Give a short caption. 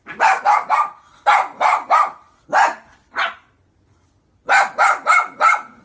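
Shih tzu barking in quick runs of three or four barks.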